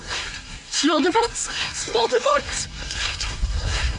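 Sheep bleating: a wavering call about a second in and a shorter one about two seconds in.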